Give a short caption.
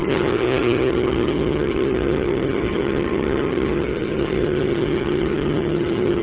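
Yamaha RXZ two-stroke single-cylinder engine running at a steady cruise under way.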